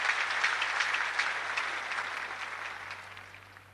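A concert-hall audience applauding, the clapping dying away over the few seconds. A steady low hum from the old radio broadcast recording runs underneath.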